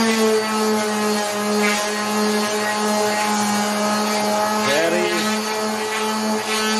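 Skil 280-watt orbital finishing sander running at its top speed setting, sanding a board: a steady electric-motor hum with a whine above it. The pitch settles a little lower just after the start, then holds.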